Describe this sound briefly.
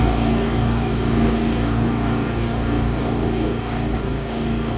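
Engine of a 40-ton hydraulic log splitter running steadily under load while the ram splits red river gum.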